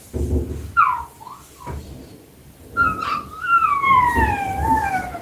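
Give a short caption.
A faint, high-pitched voice in slow phrases that slide downward in pitch.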